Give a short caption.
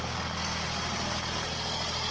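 Dodge Ram 2500's 24-valve Cummins turbo-diesel idling steadily, heard close under the truck through a dump exhaust: an open pipe with no tip that ends just ahead of the rear axle.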